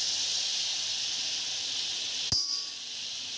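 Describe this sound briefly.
Butter sizzling in a hot pan.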